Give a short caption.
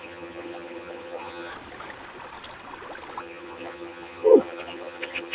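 Shallow stream water running steadily, with scattered sharp clicks of a knife and shell being handled.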